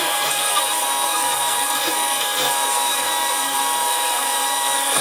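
Protomaker Sprint FDM 3D printer running mid-print, a steady whine from its motors with several steady tones over a light hiss.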